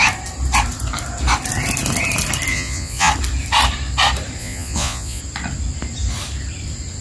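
A dog barking a few short, sharp times, the loudest three in quick succession about three to four seconds in.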